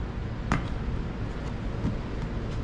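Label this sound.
squeeze bottle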